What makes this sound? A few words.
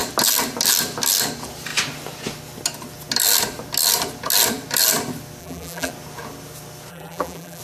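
ratchet wrench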